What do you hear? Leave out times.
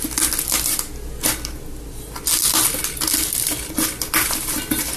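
Hands squeezing a lime and breaking green chillies over a stainless steel bowl.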